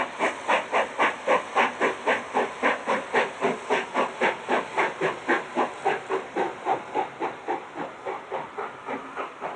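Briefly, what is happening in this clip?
Steam cog locomotive No. 4 of the Manitou and Pikes Peak Railway, built by Baldwin in 1897, working with steam hissing and uneven exhaust chuffs.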